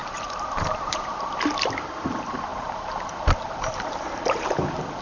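Canoe being paddled: water trickling and splashing off the paddle with each stroke, and a few sharp knocks of the paddle against the canoe, the loudest about halfway through.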